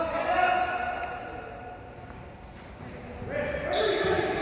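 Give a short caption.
Coaches and spectators shouting in an echoing gym.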